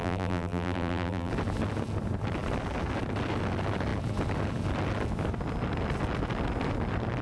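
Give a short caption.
Quadcopter's electric motors and propellers, heard from the camera on board. The motors spin up to idle.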